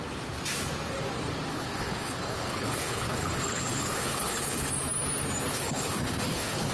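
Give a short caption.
City buses running through a terminal, with engine and road noise throughout.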